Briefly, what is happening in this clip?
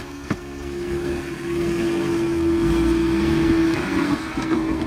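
Level crossing barriers' hydraulic motor whining steadily as the barrier booms rise.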